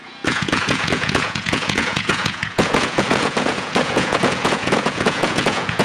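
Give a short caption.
Display fireworks firing.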